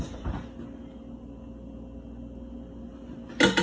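Kitchen handling sounds over a steady low hum: a couple of soft bumps just after the start, then a brief clatter of several quick hard knocks near the end, like a utensil or container set down on the counter.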